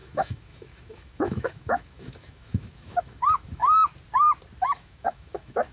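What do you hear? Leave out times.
Newborn puppies squeaking and whimpering while nursing from their German Shepherd mother.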